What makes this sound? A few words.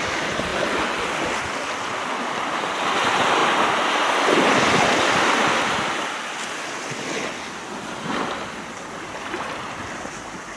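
ocean waves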